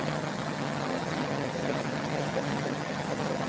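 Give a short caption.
Steady rush of a mountain torrent's flowing water, with some wind on the microphone.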